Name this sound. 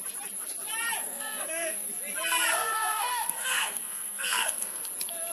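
shouting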